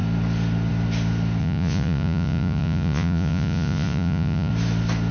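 Steady low electrical hum with a faint higher whine over it, and a few faint soft clicks scattered through it.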